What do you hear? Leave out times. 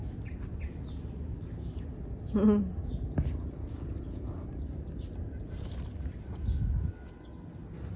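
Small birds chirping on and off, short high calls scattered throughout over a steady low background hum.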